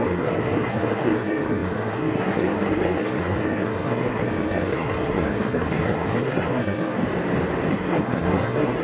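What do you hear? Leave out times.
Freight train of autorack cars rolling past: a steady rumble and rattle of steel wheels on the rails.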